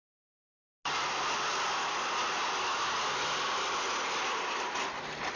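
Small casters of a wheeled office copier rolling over concrete: a steady rumbling rattle that starts about half a second in.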